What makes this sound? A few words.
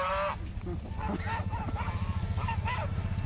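goose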